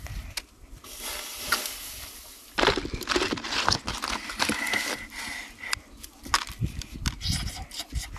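Rustling and scraping of banana leaves with irregular taps and clicks, as cooked eggs are tipped out of a charred bamboo tube onto the leaves and one egg's shell is cracked and peeled. The sound gets louder and busier about two and a half seconds in.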